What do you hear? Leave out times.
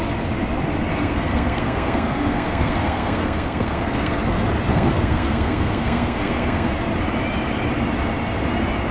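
JR West 103 series electric train running at speed, heard from the front cab. Its wheels make a steady rumble on the rails, with a faint high whine and a few light clicks over rail joints.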